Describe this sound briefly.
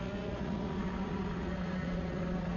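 Racing kart engine pulling hard out of a corner on a dirt track.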